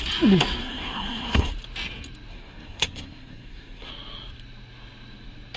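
Claw crane machine mechanism working: a motor whir that falls in pitch early on, then a few sharp clicks and knocks from the claw and gantry.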